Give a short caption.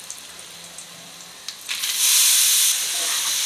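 Soaked basmati rice sizzling in hot ghee in an aluminium pressure cooker as it is stirred and sautéed, with the spoon clicking and scraping against the pot.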